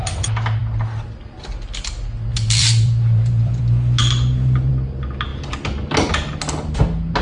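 Scattered metallic clicks and clinks of hand tools and bolts as a traction bar's front end is bolted into its mount under a car, the loudest near the middle and a quick run of clicks near the end, over a low steady hum.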